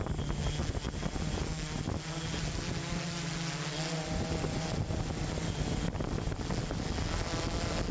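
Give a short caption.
Multirotor drone's propellers whirring steadily, with a constant high whine from its motors.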